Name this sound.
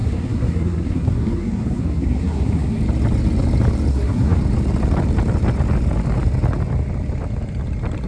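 vehicle engine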